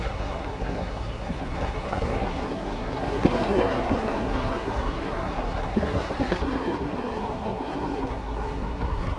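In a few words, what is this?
waves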